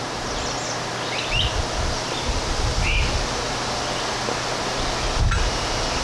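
Outdoor background noise with a few short bird chirps, dull low rumbles about one and a half to three and a half seconds in, and a single sharp click about five and a half seconds in.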